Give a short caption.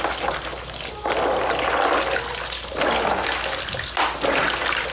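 Hands squeezing and kneading açaí berries in water in a plastic basin to rub the pulp off the seeds: uneven wet sloshing and squelching, with a few sharp clicks scattered through.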